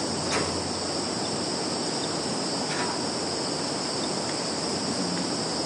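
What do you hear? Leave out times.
A chorus of many field insects chirring in a continuous high-pitched drone that never breaks, with a couple of faint clicks.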